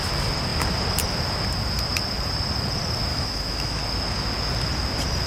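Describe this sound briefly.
Insects shrilling in one steady high-pitched drone, with a low background hum.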